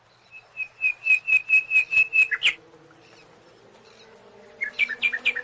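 A bird calling: a rapid run of about nine loud, clear, evenly spaced notes, about four a second, then a shorter and faster run of four or five notes near the end.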